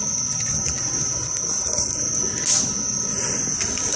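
Crickets chirping in a steady high trill, with a few faint ticks and one sharp snap about two and a half seconds in.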